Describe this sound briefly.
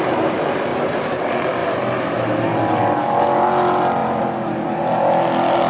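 Pro Truck racing trucks running hard around a paved oval, a pack of engines at racing speed.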